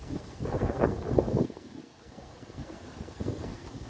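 Wind buffeting a phone's microphone, with a low rumble throughout and a stronger gust from about half a second in to just under two seconds.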